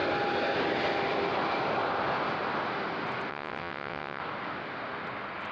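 Boeing 777-300ER's GE90-115B jet engines on final approach: a steady jet rush with a tone sliding slowly down in pitch, fading gradually as the airliner passes and moves away.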